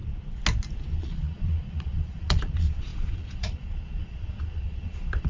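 Small, sharp clicks of repair tools against an opened iPhone 12 Pro's internal parts, as the battery connector is unclipped: three louder clicks about a second or two apart, with a couple of fainter ones, over a low steady hum.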